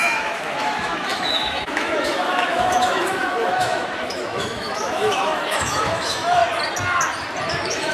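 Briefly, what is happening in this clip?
A basketball being dribbled on a hardwood gym floor, repeated bounces over the chatter of a crowd echoing in a large gym.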